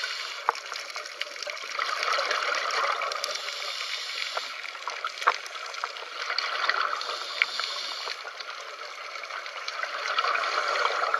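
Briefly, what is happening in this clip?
Scuba diver's regulator breathing heard underwater.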